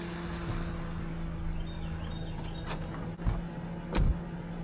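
Two knocks from a car door being opened, the second about four seconds in and louder, over a steady low hum.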